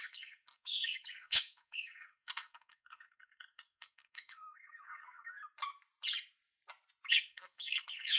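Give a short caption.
Budgerigars chattering: a running soft warble broken by frequent short, sharp chirps and squawks.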